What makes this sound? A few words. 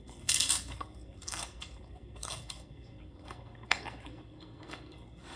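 chewing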